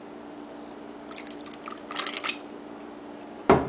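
Rum poured from a glass bottle into a tumbler of ice: about a second of liquid splashing over the ice with light clinks. Near the end, a loud knock as the bottle is set down on the table.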